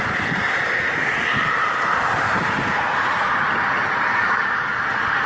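Steady rush of car traffic on the causeway road, with an irregular low rumble of wind on the microphone.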